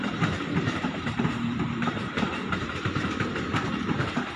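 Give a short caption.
KRL Commuter Line electric multiple unit running past on the nearby track, a continuous rumble of wheels on rail with many rapid clattering clicks over rail joints.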